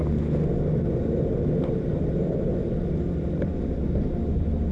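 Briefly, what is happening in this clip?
Detachable chairlift terminal machinery running with a steady low hum and rumble as the chair passes through the station.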